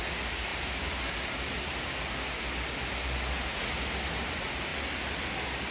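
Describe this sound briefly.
Steady rushing air noise with an uneven low rumble: air blowing across the phone's microphone.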